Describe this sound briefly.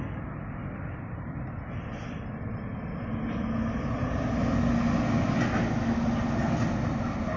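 Road traffic.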